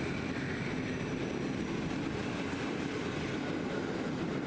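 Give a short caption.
Passenger coaches of a locomotive-hauled train rolling past close by, their wheels running on the rails in a steady loud rush.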